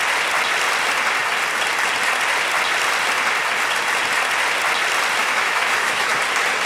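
Audience applauding: a dense, steady clapping that fades in at the start and holds level throughout.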